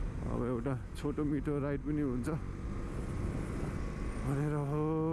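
Motorcycle riding noise, a constant low rumble with wind on the microphone. Over it a man's voice is heard, talking about half a second in and then holding one long, slightly wavering note near the end.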